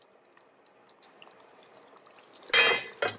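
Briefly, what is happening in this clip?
A pot faintly simmering.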